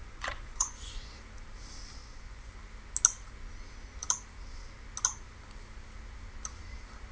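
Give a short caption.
Computer mouse button clicking.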